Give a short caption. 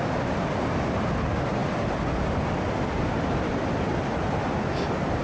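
Waterfall's falling water rushing steadily, an even unbroken wash of noise.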